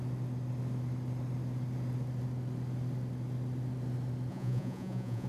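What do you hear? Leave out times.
Steady drone of a light aircraft's engine and propeller, heard from inside the cabin.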